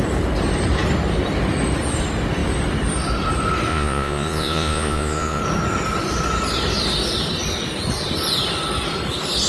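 R142-series New York City subway train running away along elevated track, its rumble slowly fading as it recedes. In the second half, a steady whine and high squeals come in over the fading rumble.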